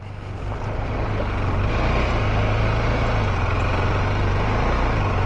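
KTM 390 Adventure motorcycle running at a steady pace while being ridden, a low even engine drone with road and wind noise. The sound starts just after a short dropout at the very beginning.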